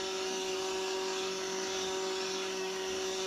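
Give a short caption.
Handheld engine-powered earth drill running at high, steady revs while boring into frozen ground.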